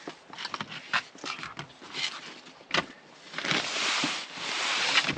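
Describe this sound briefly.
Rustling and scattered knocks of bedding and gear being moved by hand.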